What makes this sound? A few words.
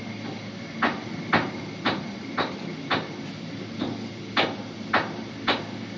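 knocking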